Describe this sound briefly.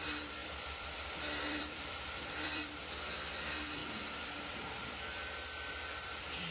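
Tormach PCNC 1100 CNC mill roughing pockets in a 6061 aluminium soft jaw with a 3/8-inch carbide end mill at 4000 RPM, under flood coolant. There is a steady spray hiss over the hum of the spindle.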